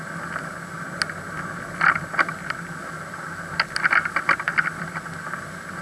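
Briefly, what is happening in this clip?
Bicycle riding on asphalt, heard through a small action camera's microphone: steady rolling and tyre noise, with sharp rattles as the bike goes over bumps.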